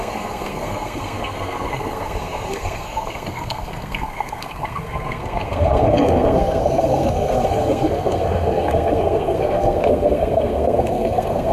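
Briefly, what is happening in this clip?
Scuba regulator exhaust bubbles, heard muffled underwater.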